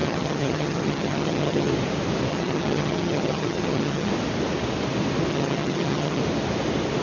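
Shallow stream running over rocks, a steady, even rush of water.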